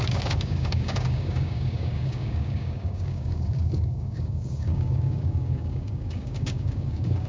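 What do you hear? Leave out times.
Steady low rumble of a Dacia Duster driving on a wet road, heard from inside the cabin: engine and tyre noise.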